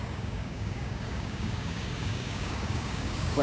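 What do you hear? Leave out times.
Steady traffic noise from wet city streets: an even hiss with a low rumble beneath it.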